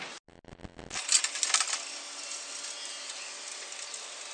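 Felt-tip marker scratching and squeaking along a car's painted steel quarter panel, tracing a cut line in short faint strokes that start about half a second in.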